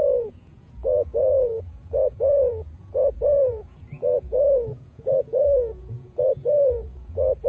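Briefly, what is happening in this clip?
Spotted dove cooing.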